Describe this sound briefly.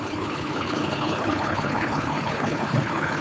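International trash truck with a New Way packer body working at the curb: the engine runs under the hydraulic packer in a steady drone, without a vacuum-like whine.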